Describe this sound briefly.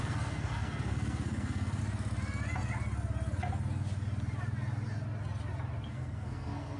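A steady low engine-like rumble.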